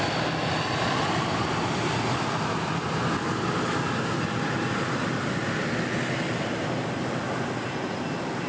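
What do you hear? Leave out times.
VIA Rail Siemens Venture passenger train pulling away, its wheels rolling on the rails.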